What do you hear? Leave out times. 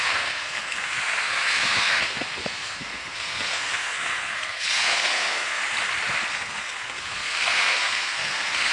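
Small waves of the Sea of Azov breaking and washing up onto a shelly beach.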